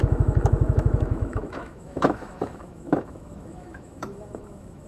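A motor scooter's single-cylinder engine idling with a steady low putter, then cutting out about one and a half seconds in as it is switched off. A few sharp clicks and knocks follow.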